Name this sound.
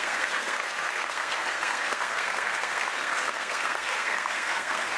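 audience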